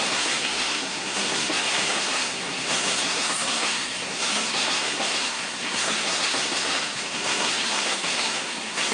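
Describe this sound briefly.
Container freight wagons rolling past at speed, their wheels clattering over the rail joints in a steady repeating clickety-clack.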